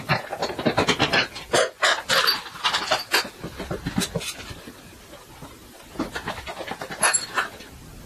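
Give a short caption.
Wrench and steel bolts being fitted to a motorcycle luggage rack: irregular clicks and light metallic clinks, some ringing briefly.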